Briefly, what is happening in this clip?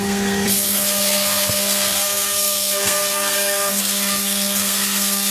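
A CNC machining-centre spindle turns a 20 mm BIG DAISHOWA Fullcut Mill FCR indexable end mill at 12,000 rpm, giving a steady high hum with several overtones.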